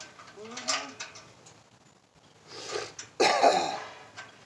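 A person coughing: two rough coughs close together about three seconds in, after a short vocal sound about a second in.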